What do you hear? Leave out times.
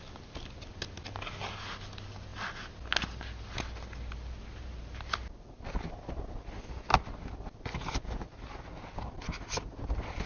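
Hands handling a finished leather wallet: soft leather rubbing and scraping as it is opened and a plastic card is slid into a pocket, with scattered sharp clicks.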